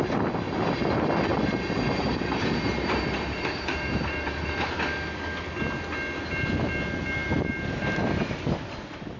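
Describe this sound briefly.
Freight train of tank cars rolling past.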